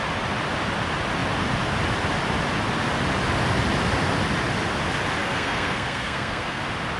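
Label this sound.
waves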